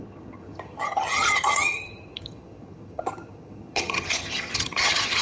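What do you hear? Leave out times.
Stainless kitchen utensils handled over a wooden bowl.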